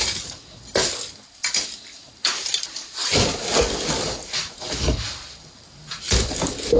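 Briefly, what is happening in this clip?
Split firewood being loaded into an open woodstove over glowing coals: a series of irregular wooden knocks and metallic clunks as the logs go into the firebox.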